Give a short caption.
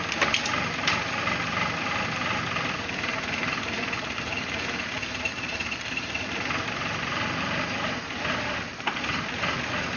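Suzuki Katana (Jimny) four-cylinder petrol engine idling steadily while its distributor and plug leads are worked on to set the ignition timing after a timing belt change.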